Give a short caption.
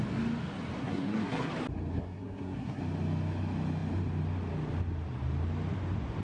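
An engine running, its low hum shifting in pitch a little, over a steady rushing noise.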